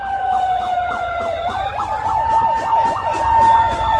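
Emergency vehicle sirens in the street: one yelping rapidly up and down, over a steadier siren tone that slowly falls, dips and climbs back about halfway through.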